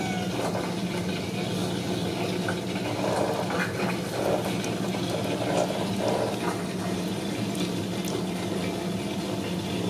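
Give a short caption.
Very young Ragdoll kittens giving short, high mews now and then, about six in all.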